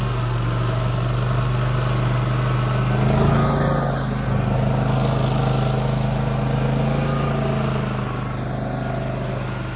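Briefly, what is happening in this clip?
SM-002 snowmobile's Loncin 30 hp engine running steadily under load as the sled drives through deep powder snow.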